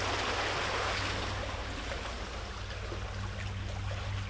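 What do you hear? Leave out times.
Small sea waves washing onto a pebble shore.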